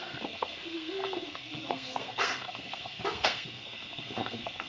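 Water boiling hard around whole tomatoes in a steel pot, a steady faint bubbling with small pops and clicks. A few louder scrapes or knocks come a little over halfway through.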